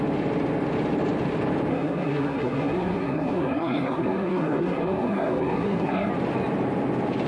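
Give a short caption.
Steady engine and road drone heard from inside a moving vehicle, with a constant low hum, and people talking in the background.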